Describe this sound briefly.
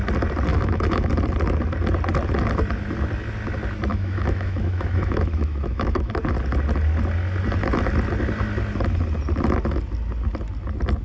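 Arora scooter being ridden through town: the engine is running under a heavy, uneven wind rumble on the microphone, with frequent small knocks.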